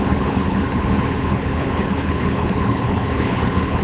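Semi trucks' diesel engines idling, with one steady high tone held throughout.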